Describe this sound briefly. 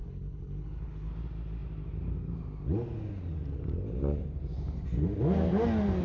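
Sportbike engine running steadily at low revs.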